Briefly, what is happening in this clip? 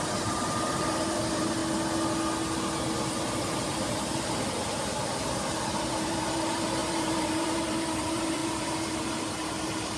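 Claas Tucano 560 combine harvester running under load while harvesting.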